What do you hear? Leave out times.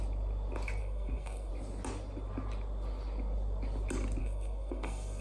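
A person chewing food with the mouth closed, with scattered small clicks and a steady low hum underneath.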